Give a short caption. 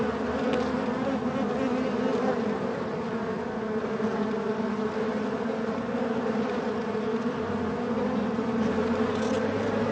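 Many bees buzzing at a beehive: a dense, steady hum with no break.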